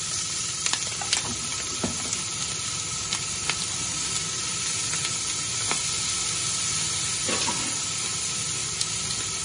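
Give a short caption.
Chopped pork sisig sizzling steadily in a hot cast-iron skillet, with a metal spoon stirring through it and scattered sharp clicks.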